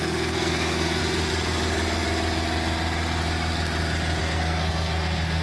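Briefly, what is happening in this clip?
Diesel farm tractor engine running steadily under load while pulling a tillage implement through wet paddy mud.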